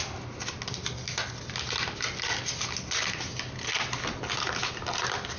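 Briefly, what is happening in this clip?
Foil wrapper of a 1989 Upper Deck baseball card pack crinkling and tearing as it is opened by hand, with irregular rustles and crackles throughout.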